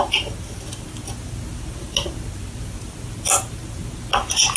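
Scattered sharp clicks of a small metal prying tool against a chip and its socket as the ULA is levered out of a ZX Spectrum motherboard a little at a time; a quick run of clicks comes near the end.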